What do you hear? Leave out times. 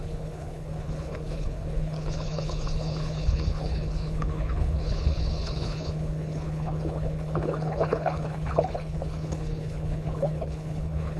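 Hooked redfish thrashing at the surface of shallow water, splashing in short scattered bursts, over a steady low hum.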